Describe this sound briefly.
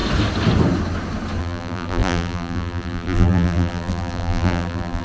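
Excavator's diesel engine running steadily with a low drone, broken by several heavy knocks and clanks of scrap metal being moved in a steel dump truck bed.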